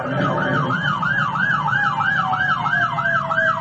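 Police car siren in a fast yelp, its pitch sweeping up and down about four times a second, over steady road and engine noise from the moving car. A fainter second tone slides slowly downward in the middle.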